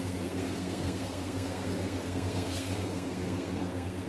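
A motor running with a steady low hum over a noisy drone, with a brief soft hiss a little past halfway.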